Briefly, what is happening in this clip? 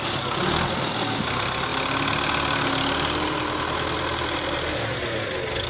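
Belarus 510 tractor's diesel engine running steadily while its front loader digs into a manure heap, lifts the bucket and dumps it into a trolley.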